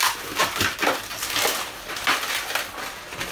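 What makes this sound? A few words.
balloon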